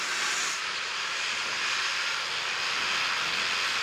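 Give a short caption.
Versatile 315 tractor running under load, pulling a disc cultivator and a Cambridge roller across the field, with a steady metallic rattle and clatter from the working implement.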